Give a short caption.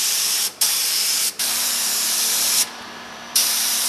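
A small touch-up spray gun on a compressed-air hose hissing as clear coat is sprayed.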